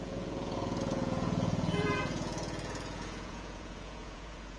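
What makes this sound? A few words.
vehicle engine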